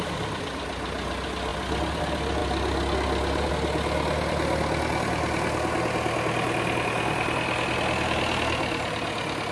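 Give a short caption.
Massey Ferguson tractor's diesel engine running and working a front loader, scooping and carrying a bucket of muck.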